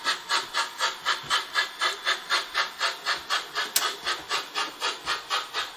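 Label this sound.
model locomotive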